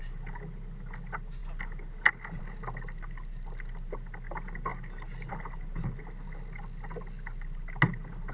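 Water slapping and knocking against a small boat's hull in irregular short knocks and clicks over a low steady hum, with two sharper knocks about two and a half and eight seconds in.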